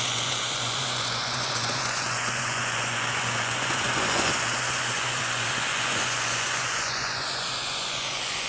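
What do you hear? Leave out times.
Small handheld blowtorch hissing steadily as its flame melts blue cheese, the cheese sizzling with a few soft pops.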